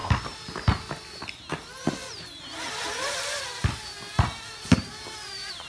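Parrot Bebop 2 quadcopter flying overhead, the whine of its four motors rising and falling in pitch as it speeds about in sport mode. Several short sharp clicks are heard over it.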